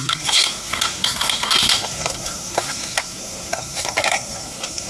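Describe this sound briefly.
Plastic clicks, clacks and rattles from a toy garbage truck being handled.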